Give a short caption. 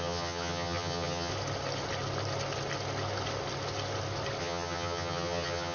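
Meat and masala simmering in a stainless-steel pot on the hob, a steady bubbling sizzle.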